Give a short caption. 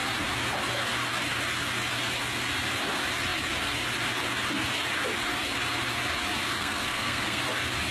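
Bath tap running steadily into a tub of shallow water, a constant even rush of water.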